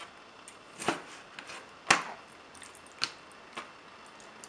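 Kitchen knife cutting raw chicken hearts on a plastic cutting board: a handful of sharp knocks of the blade striking the board, roughly one a second.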